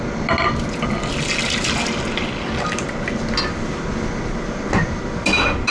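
Scalded milk poured from a copper saucepan into a bowl, a soft liquid splashing. Near the end come two sharp knocks, the loudest sounds.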